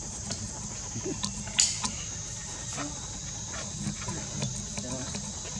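Forest ambience: a steady high-pitched insect buzz, with scattered faint clicks and one sharper click about one and a half seconds in.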